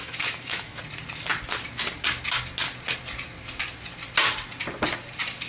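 A deck of tarot cards being shuffled by hand: a run of irregular light card clicks, with one louder snap about four seconds in.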